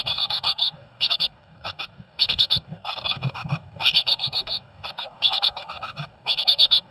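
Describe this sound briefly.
Japanese tit nestlings calling inside the nest box.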